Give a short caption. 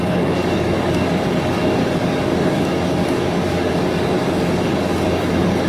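Steady cabin roar inside an Embraer E195 airliner climbing after take-off, heard from a seat beside the wing: its GE CF34-10E turbofan engines at climb power and air rushing past the fuselage. A faint steady high whine runs through it.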